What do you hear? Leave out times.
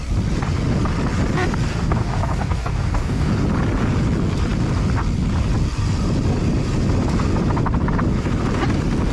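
Wind buffeting the handlebar-mounted camera's microphone and tyre noise rolling over a dirt trail, a loud, steady rumble from a moving mountain bike.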